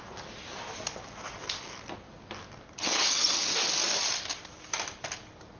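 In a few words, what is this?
cordless driver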